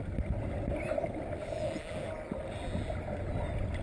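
Underwater sound from a camera held below the surface: a steady low rumble of moving water, with three sharp knocks in the first second.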